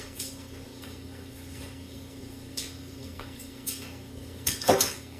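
Small clicks and scrapes of hands working on electrical wire and parts, over a steady low hum. About four and a half seconds in comes a louder short knock, like a hard plastic part being picked up or set down.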